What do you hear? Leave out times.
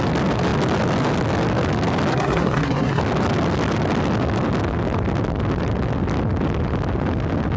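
Onboard sound of an open-cockpit Peugeot racing prototype at speed: the engine running under heavy wind rush on the microphone.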